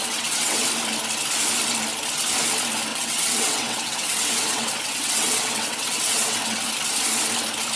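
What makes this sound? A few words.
dragster engine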